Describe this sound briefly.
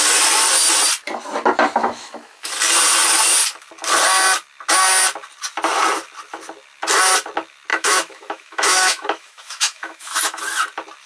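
Cordless drill-driver running into wood in many short bursts, one after another with brief pauses.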